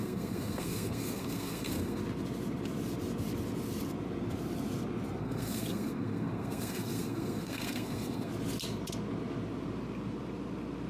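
Cloth wiping the ridged plastic inside of a freezer, with irregular rubbing and scraping strokes over a steady low hum. There is one sharp click a little before the last few seconds.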